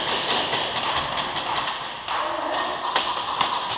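Scattered sharp taps and thuds over a steady background hiss, coming thicker after about two and a half seconds: airsoft guns firing and BBs striking surfaces elsewhere in the building.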